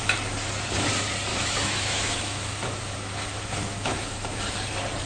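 Mutton, onions and tomatoes sizzling as they fry in oil in a pressure cooker, stirred with a wooden spatula, with a few light knocks of the spatula against the pot.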